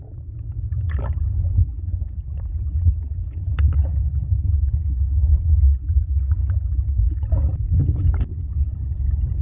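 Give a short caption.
Muffled low rumble and sloshing of water heard through an underwater camera's housing, with scattered sharp clicks and knocks.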